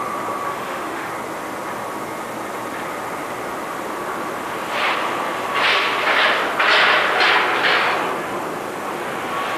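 Electric trolley coach pulling away along a city street: a steady traffic rumble with a faint thin hum. About five seconds in comes a run of about six short hissing bursts.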